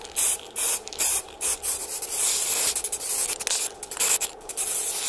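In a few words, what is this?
spray can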